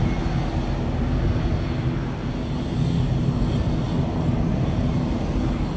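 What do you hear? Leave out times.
Twin turboprop engines of an ATR 72 airliner running, a steady propeller drone with a low hum.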